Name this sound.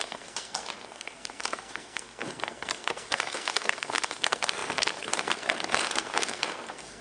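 plastic packaging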